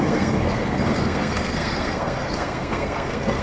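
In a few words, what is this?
bus engine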